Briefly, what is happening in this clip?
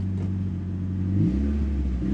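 Nissan SR20 inline-four idling fast while still cold, at about 1,400 rpm.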